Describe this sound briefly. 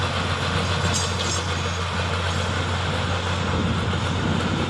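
Crawler bulldozer's diesel engine running steadily with a low drone as the dozer works, pushing earth.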